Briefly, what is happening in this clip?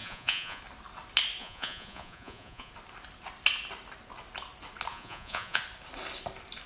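Close-up eating sounds: chewing and biting on large sea snail meat.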